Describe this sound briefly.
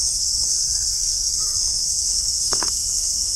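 Steady, high-pitched drone of an insect chorus.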